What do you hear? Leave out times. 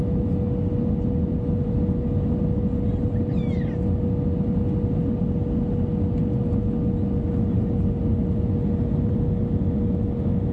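Cabin noise inside an Airbus A320 on approach with flaps extended: a steady roar of engines and airflow with a constant hum-like tone running through it.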